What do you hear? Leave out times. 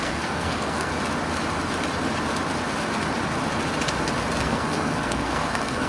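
Sparkler burning with a steady fizzing hiss and faint crackle as it throws sparks.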